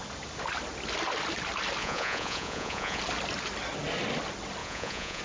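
Sea water splashing and sloshing around a swimmer, in uneven surges about once a second.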